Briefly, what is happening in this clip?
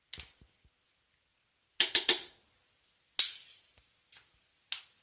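A metal skimmer clinking and tapping against the rim of a stainless-steel pot while foam is skimmed off boiling broth: a string of sharp, irregular clinks.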